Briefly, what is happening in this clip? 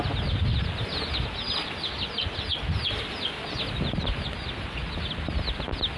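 A brood of twelve-day-old desi chicks peeping continually, many short high cheeps that fall in pitch.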